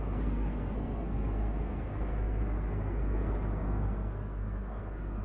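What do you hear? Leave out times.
A steady low rumbling noise with no clear pitch or rhythm.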